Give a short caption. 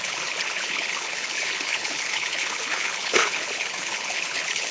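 Steady trickling and running water of a koi pond, with a few brief splashes at the surface where the koi crowd.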